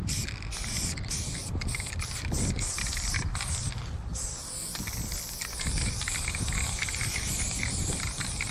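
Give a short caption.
Aerosol spray-paint can hissing in long strokes with short breaks, over a low rumble.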